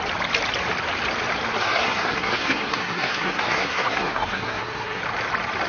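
Harbor water rushing and lapping against the dock in a strong tsunami-surge current, a steady wash of noise. A faint steady hum sits underneath it.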